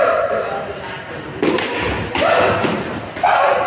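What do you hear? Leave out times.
Taekwondo sparring: several dull thuds of kicks striking padded chest protectors and feet slapping on foam mats, mixed with short shouted voices.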